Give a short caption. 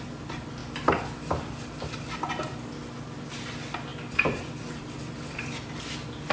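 Wooden rolling pin rolling out chapati dough on a wooden chopping board, giving a few scattered knocks.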